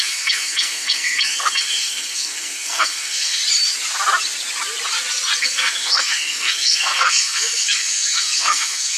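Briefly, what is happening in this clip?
Several birds calling, a mix of sharp, harsh single calls and rapid trilled series of notes.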